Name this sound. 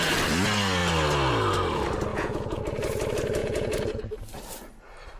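motorcycle engine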